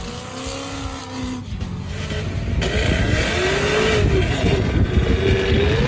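A car accelerates past. Then a Cadillac CTS-V does a burnout: its V8 revs hard, rising and falling in pitch, over the hiss and squeal of the spinning rear tyres, and grows louder through the second half.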